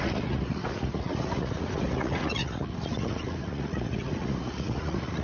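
A Ford pickup truck driving across a muddy grass field, its engine running and tyres rolling through the mud, heard close beside the front wheel as a loud, steady noise.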